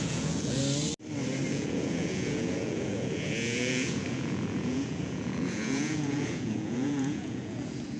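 Several off-road race motorcycles, enduro dirt bikes, revving, their engine notes rising and falling over and across one another. The sound cuts out abruptly for a moment a little under one and a half seconds in, then the revving carries on.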